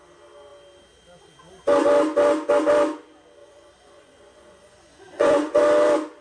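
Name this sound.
steam whistle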